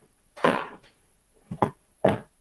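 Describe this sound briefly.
Foil-wrapped trading-card packs being handled on a table: a few short rustles and light taps, spaced out, with quiet between them.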